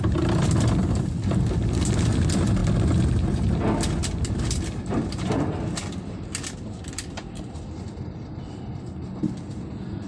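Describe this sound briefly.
Steady low rumble of vehicle and ship engines in a ferry's enclosed steel car deck.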